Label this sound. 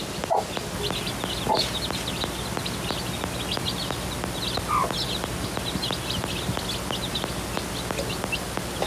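chickens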